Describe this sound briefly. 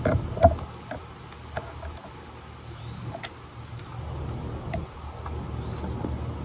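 Bird-feeder ambience: faint, short bird chirps and a few sharp taps and clicks over a steady low hum.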